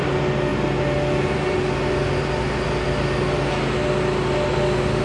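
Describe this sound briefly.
Hitachi ZAXIS 200 hydraulic excavator running under load, engine and hydraulics humming steadily as its grapple lifts a heavy rusty steel slab into a scrap shear's feed box.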